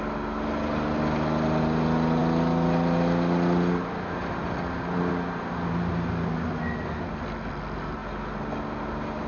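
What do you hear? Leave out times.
A race car's engine heard from inside the car under hard acceleration: the pitch climbs through the revs.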